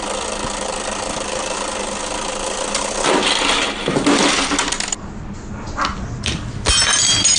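Perfection board game's spring-loaded tray popping up with a sudden clack, about three seconds in, and its plastic shape pieces clattering out. A louder sudden crash with a second of clinking, ringing clatter comes near the end.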